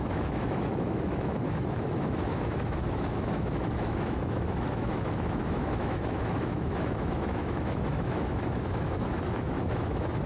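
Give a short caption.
Steady wind rush on the microphone and road noise from a moving scooter, with no breaks.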